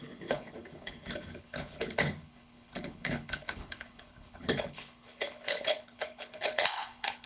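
Steel parts of a Turbo 400 output carrier assembly clinking and rattling as it is handled and turned in the hands, a string of irregular sharp clicks and knocks. A faint steady hum runs underneath.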